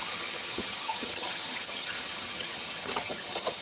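Steady watery hiss from a pot of tomato-sauce broth with sausage pieces and corn, just topped up with water, with a couple of faint light knocks.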